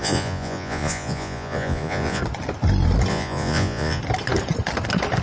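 Horses grazing in a meadow: scattered soft clicks and crunches, with a low thump about two and a half seconds in.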